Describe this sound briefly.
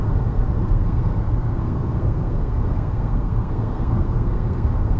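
Steady road, tyre and wind noise of a car cruising at highway speed, about 145 km/h, heard from inside the cabin.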